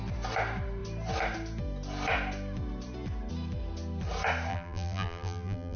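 A knife chopping on a cutting board: five sharp, separate strikes at an uneven pace, with a longer gap before the last one.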